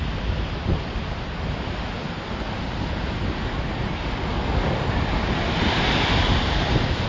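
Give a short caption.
Sea surf washing and breaking over rocks, with wind rumbling on the microphone; a wave surges louder.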